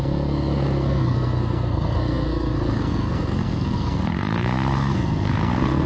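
KTM 525 XC quad's single-cylinder four-stroke engine running under way, a loud steady engine note, with the revs rising and falling a few times from about four seconds in.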